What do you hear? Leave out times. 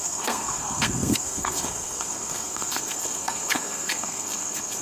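Tennis ball struck by racquets during a rally.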